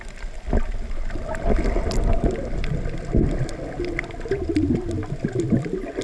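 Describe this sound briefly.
Underwater sound through a camera's waterproof housing while snorkeling.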